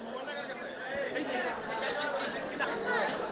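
A crowd of people talking over one another in a large hall, a dense babble of overlapping voices that grows louder about half a second in.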